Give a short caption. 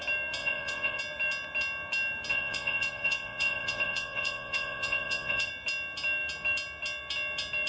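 Railroad crossing warning bell ringing in a fast, even run of metallic dings, marking the warning cycle as the gates come down.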